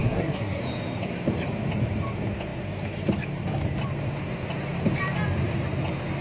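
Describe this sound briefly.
A vehicle engine running under steady road noise, heard from the moving vehicle.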